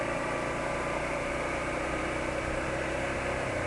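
Yamaha XTZ motorcycle engine running steadily while riding, with road and wind noise.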